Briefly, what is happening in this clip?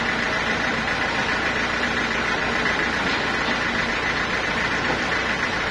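Sawmill's engine running steadily with a fast, even pulse, with no change in load and no cut under way.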